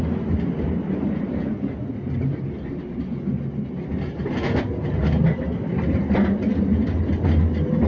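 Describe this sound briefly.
Mancha battery-electric mine locomotive rolling along narrow-gauge rails: a steady low rumble and rattle of its wheels on the track, with scattered clicks over the rail joints.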